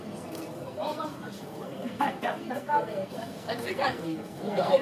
De Panne, Belgique - Local market
On a sunny saturday morning, the local market of De Panne. The sellers speak three languages : dutch, french and a local dialect called west-vlaams.